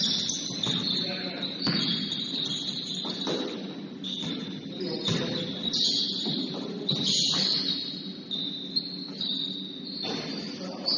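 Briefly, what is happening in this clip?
Basketball game: sneakers squeaking again and again on the court, with sharp knocks of the ball bouncing now and then over a low murmur of voices.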